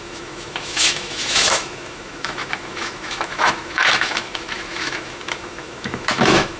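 Sheets of paper sliding and rustling on a wooden tabletop, then, near the end, a desktop three-hole punch pressed down through the paper with a short, loud thud and a lighter click just after.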